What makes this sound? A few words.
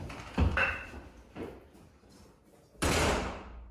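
footsteps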